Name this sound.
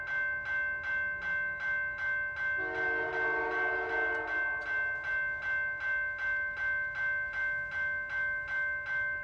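train horn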